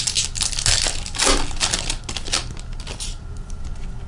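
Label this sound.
card pack wrapper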